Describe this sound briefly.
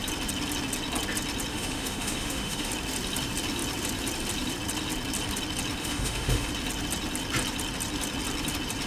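Solar-powered K'nex model four-cylinder engine running: a steady whir of plastic gears and rods turning, with a few faint clicks.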